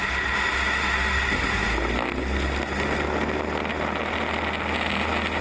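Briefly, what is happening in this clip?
Cessna 172 Skyhawk's piston engine and propeller running under heavy wind rush at a wing-mounted microphone during a runway roll.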